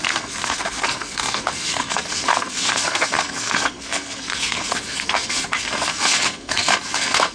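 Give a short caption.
A stack of US dollar bills being counted by hand, the notes flicked and thumbed one after another in a fast, irregular run of papery snaps and rustling.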